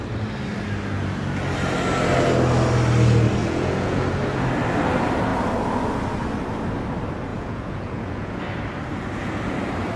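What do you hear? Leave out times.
A road vehicle passing by.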